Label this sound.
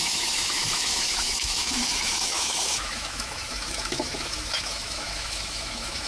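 water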